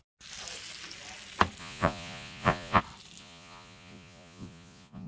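Freshly baked eggplant, tomato and mozzarella sizzling in a hot baking tray: a steady hiss that slowly fades, with four sharp clicks between about one and a half and three seconds in.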